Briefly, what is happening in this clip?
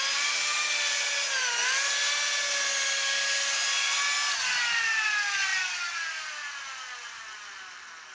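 Electric polisher buffing the aluminum skin of an Airstream trailer.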